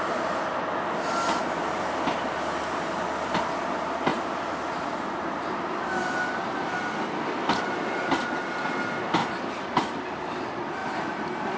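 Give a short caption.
A Great Western Railway HST passes.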